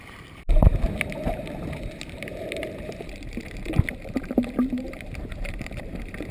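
Underwater sound picked up by a snorkeller's camera: muffled sloshing and bubbling with scattered clicks and low knocks, the loudest knock coming just after a cut about half a second in. Before the cut, a brief soft wash of shallow water at the surface.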